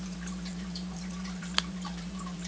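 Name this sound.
plastic packaging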